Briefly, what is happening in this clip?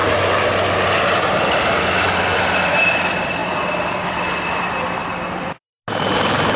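HAL Rudra army helicopter's turbine engines and rotor running loud and steady, with a high turbine whine.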